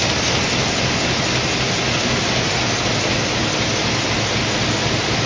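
PinLong PL-GPFG-1224 inline flexo printer slotter die cutter running at production speed, about 240 corrugated sheets a minute: a steady, dense mechanical noise.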